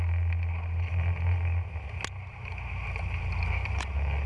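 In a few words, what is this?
boat motor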